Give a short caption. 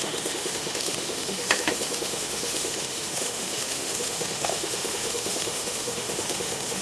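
Food sizzling steadily in a frying pan on top of a Winnerwell Nomad View wood-burning tent stove, with a few sharp pops and crackles scattered through the hiss.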